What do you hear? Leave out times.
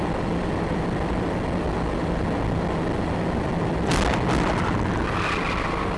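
Loud, steady engine and road noise picked up inside the car by a dashcam's microphone.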